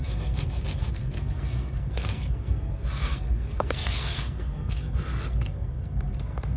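Fillet knife slicing into a whole scaled mangrove snapper on a plastic cutting board: a run of short, irregular scratchy scrapes and rubs as the blade cuts and the fish is handled, over a low steady hum.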